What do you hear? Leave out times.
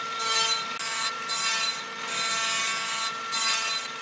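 Jointer-planer with an electric motor, its cutterhead planing a flat along a round log: rapid, irregular chattering knife bites over the machine's steady whine.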